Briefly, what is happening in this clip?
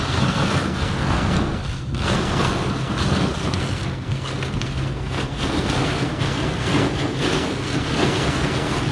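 Heavy rain pouring on a car's windows and body, heard from inside the car: a dense, steady hiss with a steady low hum underneath.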